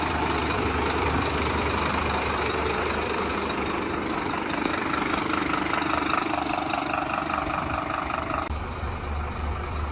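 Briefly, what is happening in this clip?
Scania P230 truck's diesel engine idling.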